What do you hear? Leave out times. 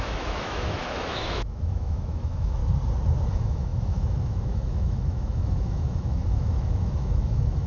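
Sea waves and splashing as sea lions swim at the surface.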